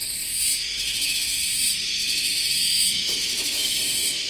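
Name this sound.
insects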